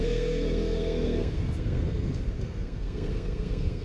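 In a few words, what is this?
motorcycle engine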